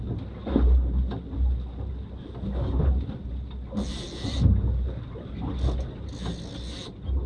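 Small boat at sea: wind buffeting the microphone and water washing against the hull, with two short hissing splashes of spray about four and six and a half seconds in.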